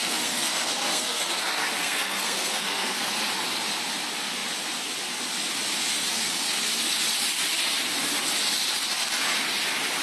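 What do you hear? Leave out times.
Thunderstorm wind and heavy rain making a loud, steady rushing noise.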